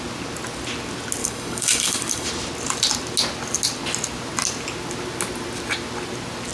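Eating king crab close to the microphone: crisp cracks and clicks of crab shell being broken and picked, with chewing. The cracks start about one and a half seconds in, come thickest over the next two seconds, then turn sparse.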